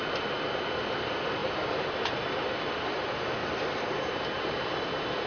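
Steady flight-deck noise of a Boeing 747-400 airliner on approach: an even rush of airflow and engine noise with a thin high tone running through it. There is a faint click about one and a half seconds in.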